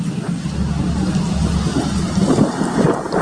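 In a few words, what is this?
wind, turboprop aircraft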